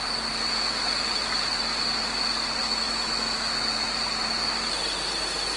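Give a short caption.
Autumn insects trilling steadily in a high, unbroken tone over a steady sizzle of meat on a small charcoal grill.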